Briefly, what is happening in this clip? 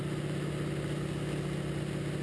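Harvard II's Pratt & Whitney R-1340 Wasp nine-cylinder radial engine running steadily in flight, heard from inside the cockpit.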